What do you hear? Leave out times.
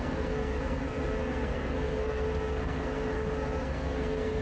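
Rail track-maintenance vehicle running steadily: a low rumble under a high tone that keeps breaking off and resuming.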